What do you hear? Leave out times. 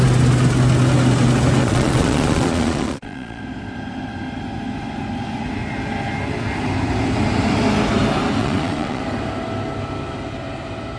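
John Deere T560i combine harvester running close by, loud and steady.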